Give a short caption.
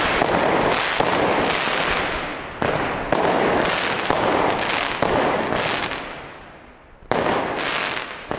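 Consumer fireworks battery firing aerial shots.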